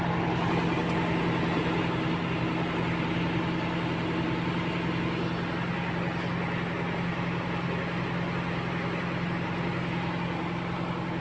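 Hino FM2P truck's diesel engine idling steadily, with an even low hum.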